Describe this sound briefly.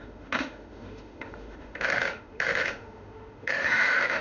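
Blue segmented plastic flexible air nozzle creaking as it is bent into position, in a series of loud bursts.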